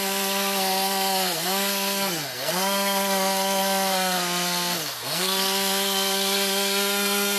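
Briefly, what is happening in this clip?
Stihl two-stroke chainsaw running at high revs while carving into a pine log.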